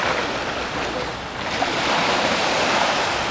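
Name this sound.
ocean waves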